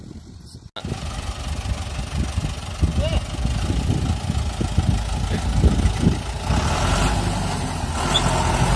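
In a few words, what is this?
tractor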